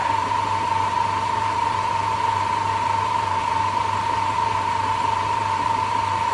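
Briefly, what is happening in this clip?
Ortur Laser Master diode laser engraver etching a bowl with its air assist blowing: a steady high-pitched tone over a low mains-type hum.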